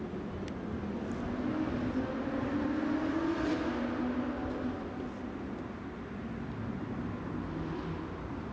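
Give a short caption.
Metrolink diesel commuter train approaching.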